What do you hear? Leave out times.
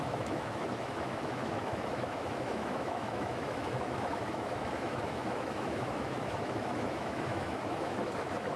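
Small shallow stream running over rocks, a steady rush of water.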